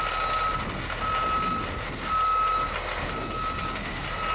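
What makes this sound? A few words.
back-up alarm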